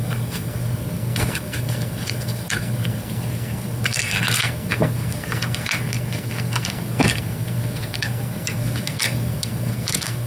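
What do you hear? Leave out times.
Irregular clicks and clacks of a BB pistol being handled and worked on by hand.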